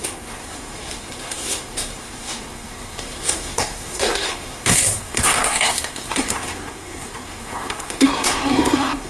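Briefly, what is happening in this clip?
Small clicks and knocks from a handheld game controller being handled and its buttons pressed.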